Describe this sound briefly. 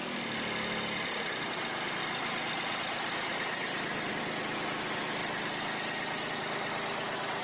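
Mitsubishi MT1601 compact tractor's 19 hp diesel engine running.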